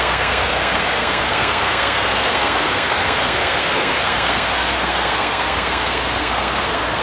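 Steady rush of water pouring down a concrete dam spillway into the pool below.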